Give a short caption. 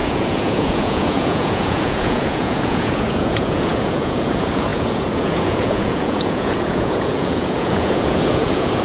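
Ocean surf washing in and out around the feet, a steady rush of breaking waves and foam.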